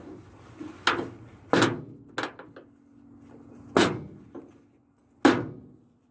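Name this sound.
knocks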